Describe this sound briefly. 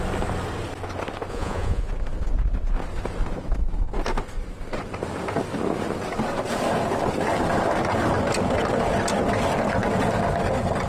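Boss snowplow blade on a Chevy pickup scraping along the frozen ground and pushing snow as the truck drives past.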